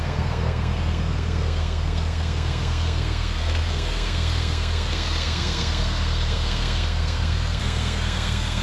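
Sportfishing boat's engines running steadily under way, a low drone under the hiss of water rushing past the hull and wake.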